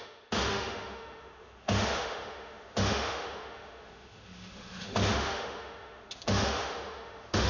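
Six gunshots fired at irregular intervals, each a sharp report followed by a long echoing decay, with a faint click just before the first.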